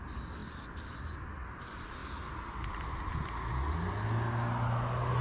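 Aerosol spray-paint can hissing in short bursts, then spraying continuously from about one and a half seconds in. A road vehicle passes: its engine hum and tyre noise swell from about three and a half seconds in and are loudest near the end.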